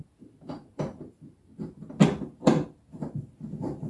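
Stainless grab bar and its bolts and nuts being fitted by hand to a bulkhead: irregular small clicks and light knocks of metal hardware, with two louder knocks a little after two seconds and at about two and a half seconds.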